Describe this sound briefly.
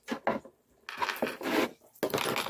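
Hands handling wet dog food in a plastic dog bowl: irregular bursts of handling noise, with a few sharp clicks and knocks against the bowl.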